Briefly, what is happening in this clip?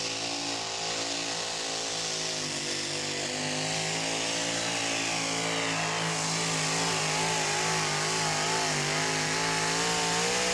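Two-wheel-drive pulling truck's engine running hard at full throttle while dragging a weight-transfer sled. It holds a steady, slightly wavering note that climbs a little in pitch late on.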